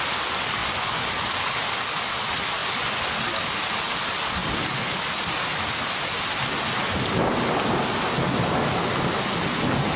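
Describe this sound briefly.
Heavy downpour of rain hissing steadily.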